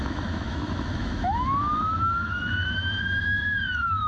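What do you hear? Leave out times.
Police motorcycle riding with engine and wind rush.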